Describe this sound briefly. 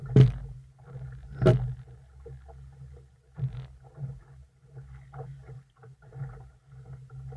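Water sloshing and lapping against the hull of a small sailing dinghy under way.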